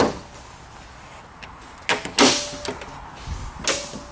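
Hood latch of a 2014 Ford Mustang being released and the hood lifted open: a series of five sharp clunks and clicks, the loudest about two and a half seconds in, two of them followed by a short metallic ring.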